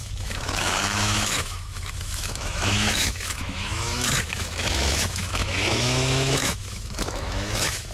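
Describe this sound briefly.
Total electric grass trimmer cutting grass, its small head-mounted motor whining and swishing through the grass.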